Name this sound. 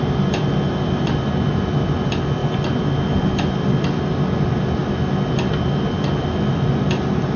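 computer mouse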